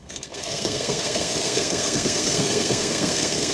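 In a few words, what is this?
sewing machine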